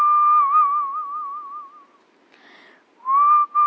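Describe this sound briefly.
A person whistling a tune with the lips: clear pure notes that step and glide up and down.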